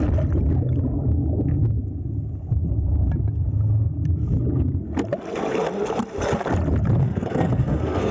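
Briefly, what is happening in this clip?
Muffled low rumble and gurgling of water around a camera held underwater beside a net full of fish.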